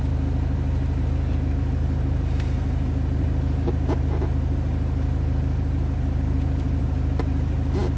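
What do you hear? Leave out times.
BMW 520d's 2-litre four-cylinder diesel idling, a steady low rumble heard inside the cabin, with a few faint clicks.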